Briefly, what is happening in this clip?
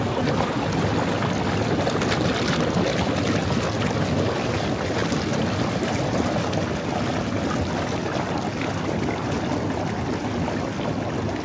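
Hot tub massage jets churning and bubbling the water, with a steady low hum from the machinery underneath.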